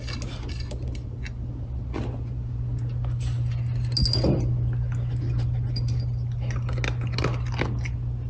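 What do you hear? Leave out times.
Dry dog kibble rattling as it is scooped from a glass container.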